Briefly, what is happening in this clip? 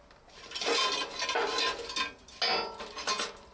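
Metal clattering and clinking in repeated bursts with short pauses, some hits leaving a brief ring.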